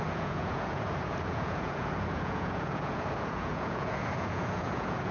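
Steady rushing background noise with a low hum underneath, even throughout.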